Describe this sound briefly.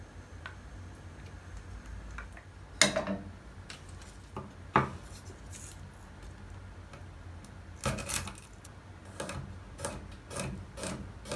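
A chef's knife chops garlic on a wooden cutting board in irregular knocks, with a few sharp loud strikes, over a low steady hum.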